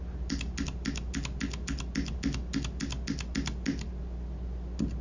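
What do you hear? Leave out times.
Mechanical keyboard switches on a Gateron switch tester being pressed with moderately heavy taps, one switch at a time. The switches include the Gateron Clear.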